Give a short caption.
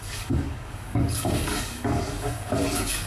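A metal spoon stirring and scraping in a stainless steel pot, working red curry paste into hot coconut milk and stock to dissolve it. It comes as a series of short, irregular scraping strokes.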